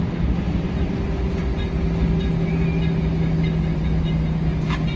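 Cabin noise inside an Airbus A319 taxiing, with the steady low hum of its engines at idle and a rumble from the rolling gear. There is a single sharp click near the end.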